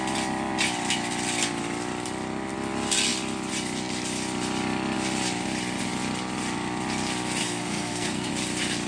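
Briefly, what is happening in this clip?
Backpack brush cutter's two-stroke engine running steadily under load while cutting weeds, its pitch wavering slightly, with frequent sharp clicks and ticks from the cutting head striking the growth.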